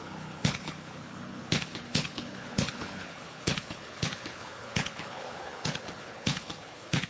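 Fireworks International Silver Cyclone Dragon 100-shot cake firing in sequence: sharp, low-noise launch pops, about twelve, roughly two a second, starting about half a second in, over a steady hiss.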